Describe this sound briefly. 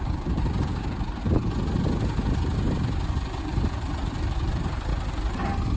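Flatbed tow truck's engine running steadily, with a few clanks.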